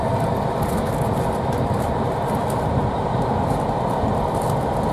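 Steady running noise of a passenger railway carriage at speed, heard from inside: a continuous rumble of wheels on rails and the coach body, with no breaks or single loud events.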